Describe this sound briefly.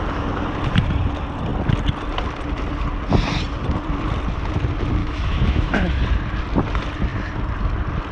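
Wind buffeting the microphone of a handlebar-mounted camera on a moving bicycle, with low rumble and scattered clicks and rattles from the bike rolling over a rough, patched road.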